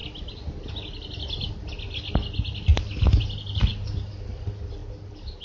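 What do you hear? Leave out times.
Young chicks and ducklings peeping in short, rapid high trills, over and over.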